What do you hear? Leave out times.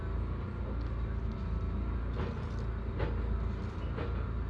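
Mason's trowel scraping and tapping on clay brick and mortar in short, scattered strokes.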